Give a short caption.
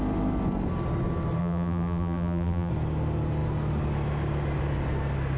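ATV engine running while riding along a street.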